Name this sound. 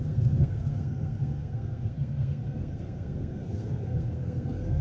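car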